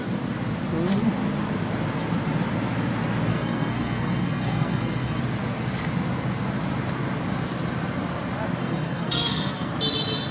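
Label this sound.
ambience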